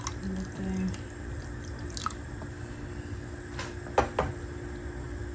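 Wooden spoon stirring thick plantain porridge in an aluminium pot: soft wet squishing, with a few sharp knocks of the spoon against the pot, the loudest two in quick succession about three and a half seconds in. A steady low hum runs underneath.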